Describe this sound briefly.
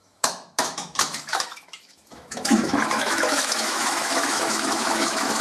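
A few clunks and knocks.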